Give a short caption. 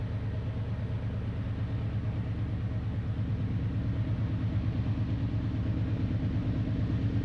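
Diesel locomotive engine running with a steady low throb, growing gradually louder as the train approaches.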